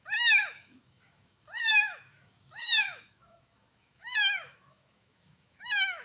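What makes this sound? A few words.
kitten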